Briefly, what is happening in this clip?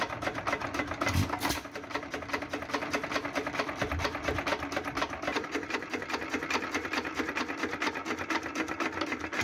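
Associated Chore Boy hit-and-miss engine running.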